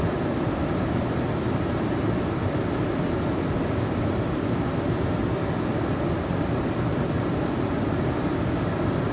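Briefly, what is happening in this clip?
Steady rushing of creek water pouring into a deep canyon pool, an even noise without breaks.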